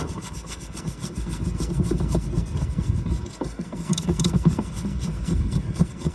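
A bristle brush scrubbing the textured plastic top of a MotorGuide Tour Pro trolling-motor foot pedal, in rapid back-and-forth scratchy strokes, cleaning off dirt with isopropyl alcohol.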